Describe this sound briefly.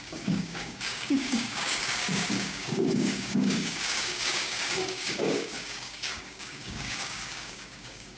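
A litter of young puppies, about five and a half weeks old, whimpering and yipping in many short calls, over the scuffle of paws and toys as they play.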